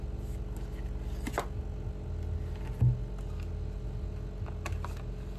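Hands handling oracle cards on a desk: a few light clicks and one dull thump about two and a half seconds in, over a steady low electrical hum.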